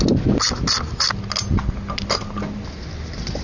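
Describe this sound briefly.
Ratchet wrench clicking in quick runs while undoing the bolts on a scooter's rear shock absorbers, with scattered knocks of metal parts being handled in between.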